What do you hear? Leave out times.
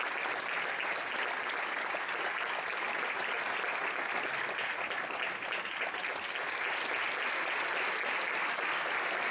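Theatre audience applauding steadily, a dense, even clapping.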